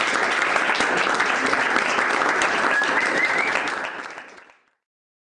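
Audience applauding, with a short whistle near the end, fading out about four seconds in.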